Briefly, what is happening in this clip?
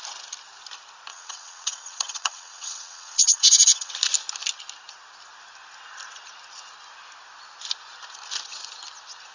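Birds feeding at a hanging mesh bag of peanuts: irregular light tapping and clicking of beaks pecking at the nuts and feet on the metal bar.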